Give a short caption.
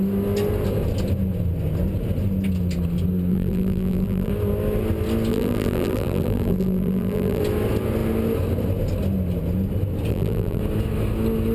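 Mitsubishi Lancer Evolution IX's turbocharged four-cylinder engine heard from inside the cabin at rally pace: its pitch climbs, drops back at each gear change, and dips briefly several times as the car lifts off for bends before pulling again.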